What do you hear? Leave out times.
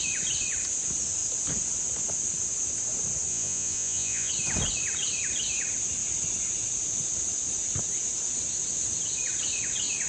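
Steady high-pitched drone of an insect chorus in a summer field.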